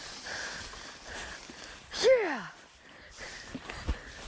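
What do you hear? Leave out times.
Footsteps swishing through tall dry prairie grass.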